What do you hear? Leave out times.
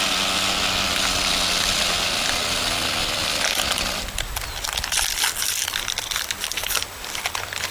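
A 600-size RC helicopter winding down after landing, its rotor and motor whine slowly falling in pitch and fading.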